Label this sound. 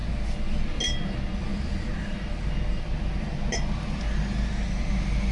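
glass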